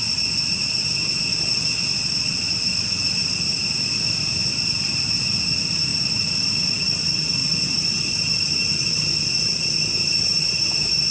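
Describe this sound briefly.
Cicadas droning in a steady high-pitched chorus, unbroken throughout.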